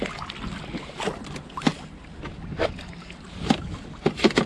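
Wind buffeting the microphone over a plastic sit-on-top kayak, with about eight short, irregular knocks on the hull and deck, three of them close together near the end.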